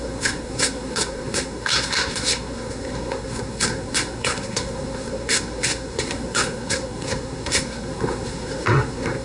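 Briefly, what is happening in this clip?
A deck of oracle cards being shuffled by hand.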